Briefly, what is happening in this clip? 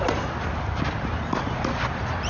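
Tennis rally.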